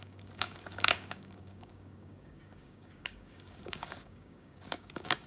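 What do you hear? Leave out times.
Foil-lined plastic snack bag crinkling loudly in bursts as it is handled, cut across the top with scissors and pulled open, with quiet gaps between the bouts of rustling.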